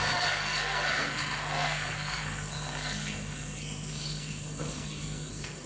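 Milling machine running with a steady low motor hum, while the table is wound across by a set offset to line the spindle up over a hole centre. A louder rushing, whirring noise swells at the start and fades away over the next few seconds.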